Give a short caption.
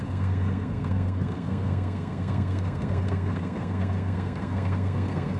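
Rice combine harvester's diesel engine running steadily under load as the machine cuts through standing rice, a pulsing low engine hum with mechanical noise on top.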